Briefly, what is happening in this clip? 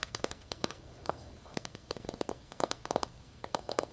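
Long fingernails tapping and scratching on the cardboard box of a BH Cosmetics makeup palette: quick runs of sharp clicks with short pauses between them.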